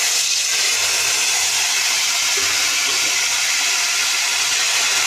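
Loud, steady hissing sizzle of hot mustard-oil tempering with garlic, cumin and fenugreek seeds in a steel kadhai, starting and stopping abruptly.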